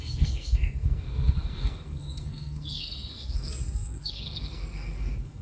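A small bird singing in the background: several short phrases of quick repeated chirps and trills, over a steady low rumble.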